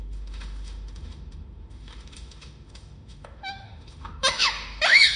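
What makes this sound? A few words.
parakeet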